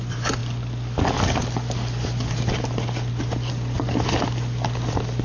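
A gloved hand rummaging in a black cloth bag: fabric rustling with many small clicks, and a sharp knock about a second in. A steady low hum runs underneath.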